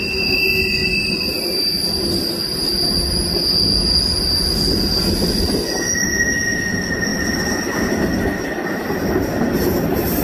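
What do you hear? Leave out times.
Freight cars of a CN manifest train, tank cars and covered hoppers, rolling past on a curve over a steady rumble of steel wheels on rail. The wheels squeal against the rail in steady high tones that come and go.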